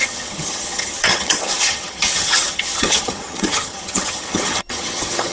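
A series of light, scattered clicks and knocks, the sharpest about a second in, with a sudden break near the end.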